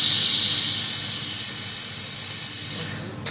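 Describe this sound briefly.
Handheld fiber laser welder running along a seam in sheet metal.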